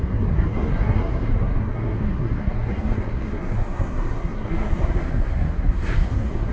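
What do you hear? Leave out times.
Double-stack intermodal well cars rolling past close by: a steady rumble of steel wheels on the rails.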